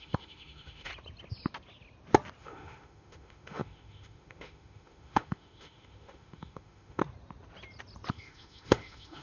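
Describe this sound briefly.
Tennis ball struck back and forth by rackets in a rally.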